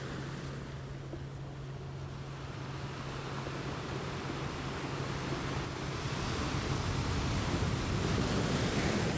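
Ocean surf recording: a steady wash of waves that swells to its loudest about seven and a half to eight and a half seconds in and then eases, over a steady low hum of a meditation frequency tone.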